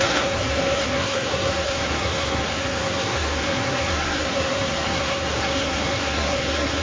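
Steady whir of a fan motor with a constant low hum and a faint steady tone.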